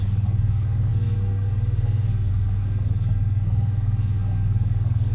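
A steady low hum with no other sound over it.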